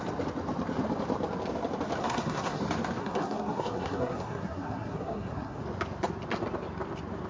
Sunday afternoon, former Tempelhof airport, skaters practising
(Sony PCM D50)
Germany, 20 October 2019